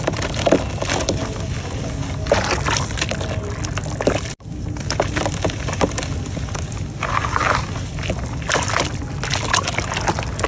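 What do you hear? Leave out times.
Chunks of dried mud crumbled by hand over a bowl of muddy water: crisp cracking and crunching of the breaking clumps, with wet sloshing and pieces splashing into the water.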